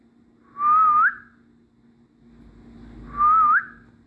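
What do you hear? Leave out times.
Caged rose-ringed parakeet squawking in two rapid runs of four or five harsh calls.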